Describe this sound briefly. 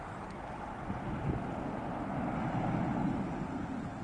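Boeing 737-800's twin CFM56-7B turbofans at takeoff thrust as the jet rolls down the runway and climbs away.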